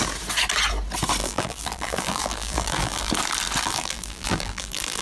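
A small cardboard blind box being opened by hand: the flap is pried up with sharp clicks and scraping. Near the end the shiny black foil bag inside crinkles as it is pulled out.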